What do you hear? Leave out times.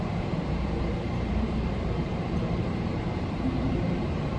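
Washington Metro Red Line subway train running through the station.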